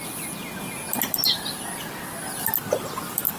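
Computer mouse clicking in short clusters over quiet room tone: three quick clicks a little over a second in, then two pairs of clicks near the three-second mark and about half a second later.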